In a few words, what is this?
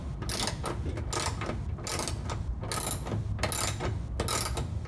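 ratchet wrench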